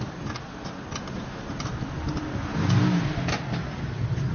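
Light metal clinks of a ring wrench and the scooter's CVT variator pulley being handled, over a motor vehicle engine running that swells about three seconds in.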